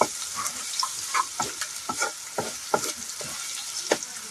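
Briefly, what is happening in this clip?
A wooden spatula stirring sliced onions in a steel kadai, with irregular knocks and scrapes against the pan over a faint sizzle of frying oil.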